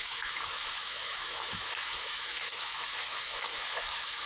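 Pork pieces frying in a pot of hot oil: a steady sizzle with a few sharp pops.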